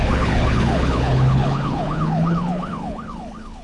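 Ambulance siren in a fast yelp, its pitch rising and falling about three times a second over a loud hiss.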